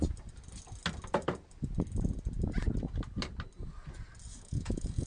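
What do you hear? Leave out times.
Fishing reel being cranked by hand, its gears and ratchet clicking in quick, uneven runs over a low rumble.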